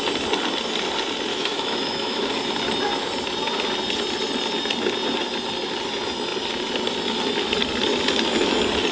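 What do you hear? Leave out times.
1/6-scale Armortek Tiger I model tank driving, its electric drive motors whining steadily over the clatter of its metal track links.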